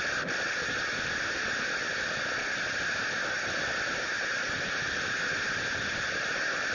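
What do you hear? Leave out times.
Loud, steady static-like hiss with a strong high band, like white noise.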